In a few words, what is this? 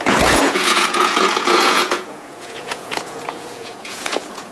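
coins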